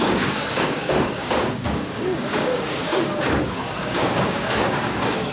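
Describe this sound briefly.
Radio-controlled demolition derby cars running and crashing: their motors whining and tyres scrubbing on a plywood floor, with repeated knocks as the plastic bodies ram each other and brief high squeals.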